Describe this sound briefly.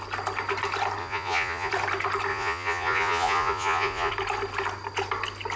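Wooden chopsticks beating fresh pig's blood in a ceramic bowl: rapid clicking of the chopsticks against the bowl with the blood sloshing.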